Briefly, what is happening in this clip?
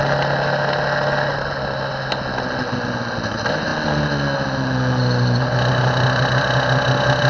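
Formula 1600 single-seater race car's engine running hard at high revs, recorded onboard, with a steady rush of wind and road noise.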